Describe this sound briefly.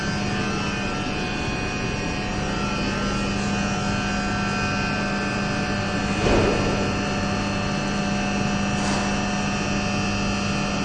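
Electric double-deck commuter train standing at an underground platform, its onboard equipment humming steadily with several held tones.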